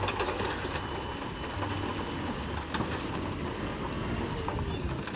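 A dump truck's diesel engine running steadily while its raised bed tips out a load of rocks and earth, with a dense rumble and a few knocks from the sliding rock.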